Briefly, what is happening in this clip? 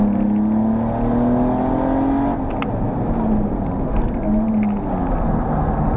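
BMW E36 328i's 2.8-litre straight-six engine heard from inside the caged cabin at full rally pace. It revs up through the gears again and again, dropping back on each shift and when slowing for corners.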